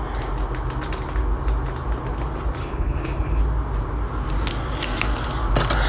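Light crinkling and small ticks of a candy-kit powder packet being handled and emptied into a plastic tray, a scatter of quick clicks over a steady low hum.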